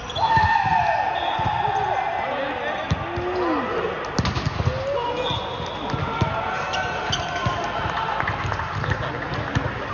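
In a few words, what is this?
volleyball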